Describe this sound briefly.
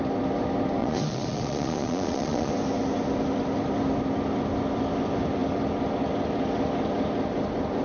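Diesel locomotive running as it creeps closer at low speed.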